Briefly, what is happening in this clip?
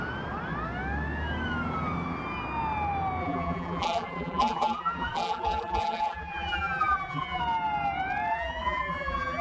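Fire truck siren wailing up and down over and over.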